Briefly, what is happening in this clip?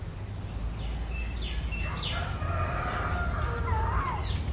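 Wild birds calling outdoors.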